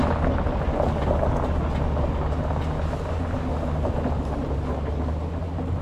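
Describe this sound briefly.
A vehicle driving on the road while towing a loaded equipment trailer: a steady low engine drone under tyre and road noise.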